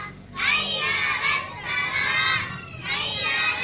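A group of young boys chanting a rhyme loudly in unison, in short phrases with brief pauses between them.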